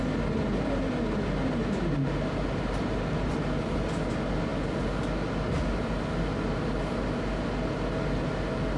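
Hunslet-built Class 323 electric train's traction motors whining down in pitch as it slows, the whine fading out about two seconds in. A steady hum and rumble follows.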